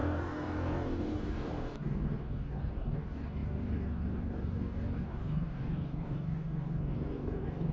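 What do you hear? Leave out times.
Motorcycle engine running under way, in several spliced stretches: a steady drone for most of it.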